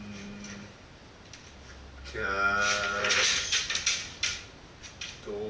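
A man's voice chanting a held, wordless 'om' as in meditation: a short note at the start, then a longer, louder one from about one and a half seconds in, and a brief vocal sound near the end.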